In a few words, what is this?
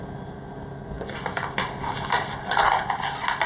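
crinkling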